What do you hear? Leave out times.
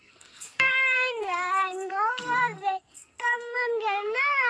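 A little girl singing in a high voice, in three drawn-out phrases with long, wavering held notes.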